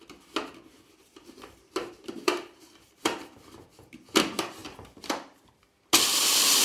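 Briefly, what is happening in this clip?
Small electric chopper grinding dried maize kernels. First come clicks and knocks as the bowl and lid are handled.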